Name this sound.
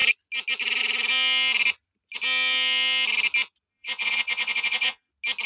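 metal detector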